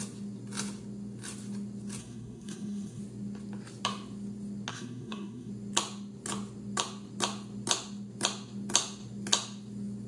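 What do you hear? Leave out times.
Kitchen knife chopping red onion on a plastic cutting board.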